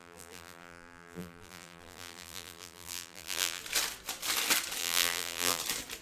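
Foil baseball-card pack wrapper crinkling as it is torn open and crumpled by hand, growing denser and louder through the second half.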